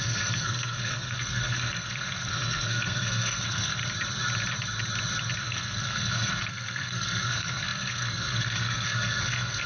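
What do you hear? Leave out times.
Samsung SL 30 CNC lathe rough-turning a metal shaft at a 0.2-inch depth of cut.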